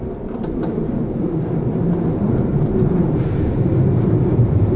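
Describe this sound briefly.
Osaka Metro 23 series subway car (unrenewed) running, heard from inside the car: a continuous rumble of wheels on track with faint steady tones from the traction equipment.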